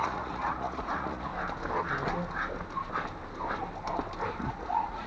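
Several leashed dogs trotting on pavement: a quick, uneven patter of paws and claws tapping the ground.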